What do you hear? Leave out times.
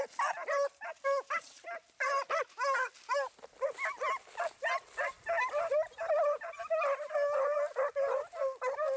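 A pack of scent hounds giving tongue: rapid, overlapping yelping barks from several dogs.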